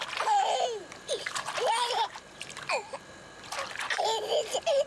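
Water splashing in a small plastic wading pool as hands slap the surface, with a baby's high-pitched squeals and giggles breaking in several times.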